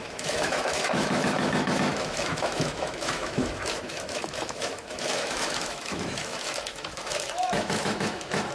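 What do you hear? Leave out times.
Paintball players' voices, muffled and partly shouted, with sharp pops of paintball markers firing, some in fast strings.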